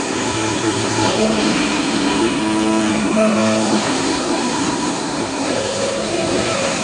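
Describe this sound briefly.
CNC pneumatic knife cutting machine running as it cuts a foam yoga mat.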